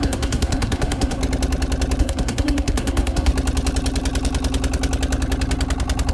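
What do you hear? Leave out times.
Inboard engine of a wooden fishing boat running steadily under way, a rapid, even beat of exhaust pulses over a low hum.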